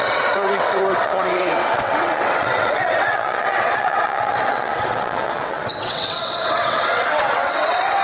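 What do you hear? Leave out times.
A basketball bouncing on a hardwood gym floor during play, under continuous overlapping voices from players and onlookers, all echoing in a large gym.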